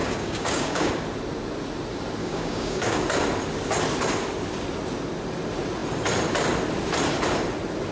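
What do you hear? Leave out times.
NYC subway D train's stainless-steel cars rolling past a platform at a steady pace.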